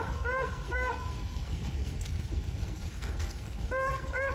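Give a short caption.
A pack of beagles baying in short, repeated barks, several voices overlapping, in three bursts: a single bark, a dense run of about a dozen.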